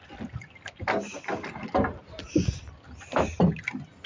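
Small boat on the water: irregular splashes, knocks and bumps against the hull as a pole is worked alongside.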